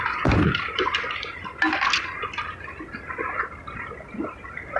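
A fishing landing net and a hanging scale's clip being handled: three sharp clicks and knocks in the first two seconds, the second with a dull thump, then faint rustling and small handling noises.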